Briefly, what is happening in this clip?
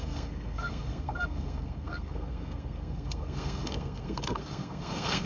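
Boat motor running steadily under wind and water noise.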